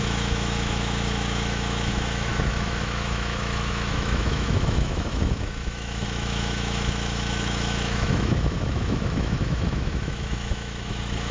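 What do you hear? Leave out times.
Briggs & Stratton portable generator's single-cylinder overhead-valve engine running steadily with no load at its governed speed, about 3700 rpm, which is within spec. Several stretches of rough noise sit on top.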